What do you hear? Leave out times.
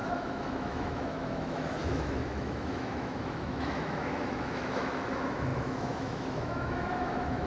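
Ice hockey game sound in an indoor rink: a steady rumble of skates on ice and arena noise.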